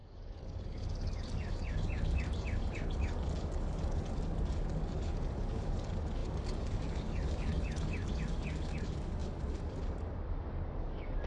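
Campfire crackling over a steady outdoor hiss, fading in at the start, while a bird calls twice in runs of about seven quick, falling chirps. The crackling stops shortly before the end, and a different bird chirps near the end.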